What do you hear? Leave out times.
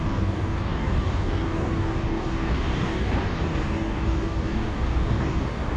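Road traffic.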